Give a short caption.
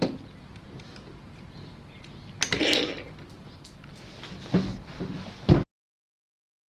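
A plastic Lego car being handled and moved about on a wooden tabletop.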